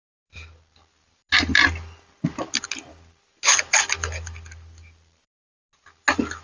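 Crisp crunching bites and chewing: a few short, sharp crunches come in small groups between silent pauses.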